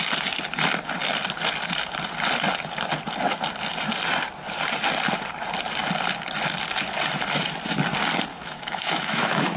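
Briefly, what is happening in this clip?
Footsteps crunching and rustling through dry leaf litter on the forest floor, an irregular run of crackling steps.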